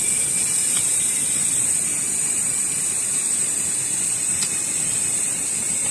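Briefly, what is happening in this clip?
Insects droning steadily at a high pitch.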